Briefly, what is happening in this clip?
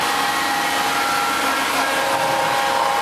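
Electric-motor-driven sawdust machine (wood crusher) running steadily: a constant whine of several steady tones over a dense rushing noise, with no knocks or changes in speed.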